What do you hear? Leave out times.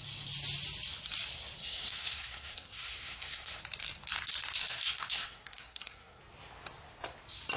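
Aerosol spray-paint can hissing in bursts.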